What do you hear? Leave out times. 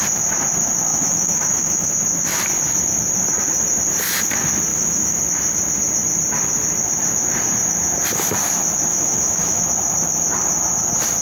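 A cricket's steady high-pitched trill, with a few knocks.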